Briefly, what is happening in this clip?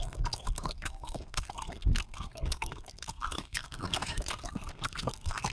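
Eating sounds of steak being bitten and chewed: a fast, uneven run of wet smacks and crunches.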